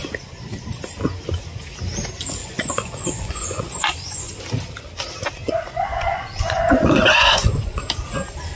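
A rooster crows once, about two-thirds of the way through. Before it come a short run of high, falling chirps from a small bird and a single sharp click about four seconds in.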